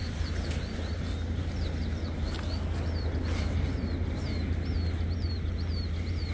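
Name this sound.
wind and waves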